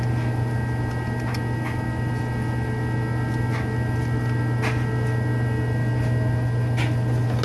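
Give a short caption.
A steady low hum.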